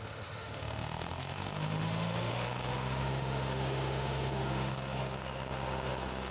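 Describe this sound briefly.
Farm tractor diesel engine pulling a trolley loaded with soil.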